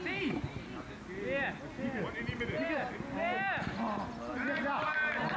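Several voices shouting and calling out across a football pitch, overlapping calls that rise and fall in pitch, with no clear words.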